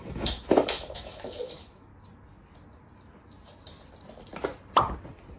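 Knocks and clatters of a wooden door being handled and opened: a cluster of them in the first two seconds, then two sharper knocks near the end.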